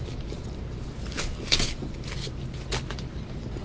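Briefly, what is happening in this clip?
Black nitrile gloves rustling and snapping as they are worked and pulled off the hands: irregular short crackles in a few clusters.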